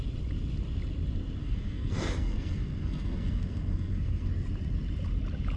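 Water lapping around a small boat over a steady low rumble, with a short hissing burst about two seconds in.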